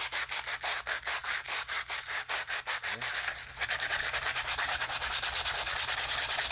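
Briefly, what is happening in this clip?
Coarse 80-grit sandpaper rubbed by hand along the edge of a wooden rocket fin in quick, even back-and-forth strokes, bevelling the edge to a taper.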